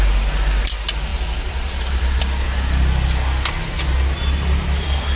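Plastic clicks and snaps from a steering-wheel airbag clock spring's rear cover being prised open, about six in all, the loudest about half a second in. A low rumble runs underneath.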